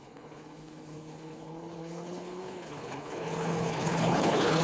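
Rally car engine approaching at speed on a gravel stage, getting steadily louder as it nears. The revs climb, drop once about two and a half seconds in, then climb again.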